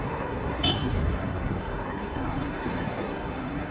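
Steady background noise of city street traffic, cars passing with a low rumble. A brief high-pitched chirp comes about a second in.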